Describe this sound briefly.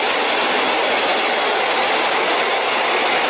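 Freight train of tank wagons passing close at speed.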